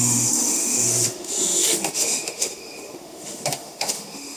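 Claw machine gantry motor whirring as the claw is moved over the prizes, stopping briefly and then cutting out about a second in, followed by a few scattered clicks and knocks of the machine's mechanism.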